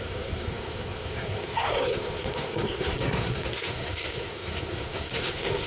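Two-month-old Africanis puppy gives one short whimper that falls steeply in pitch about one and a half seconds in, followed by a few sharp clicks and knocks.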